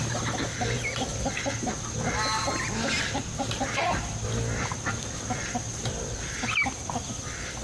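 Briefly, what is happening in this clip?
Chickens clucking now and then, faint.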